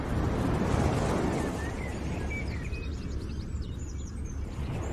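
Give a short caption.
Steady outdoor background noise, a rushing hiss, with short high bird chirps and quick trills over it for most of the stretch.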